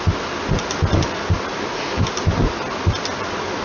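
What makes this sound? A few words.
computer clicks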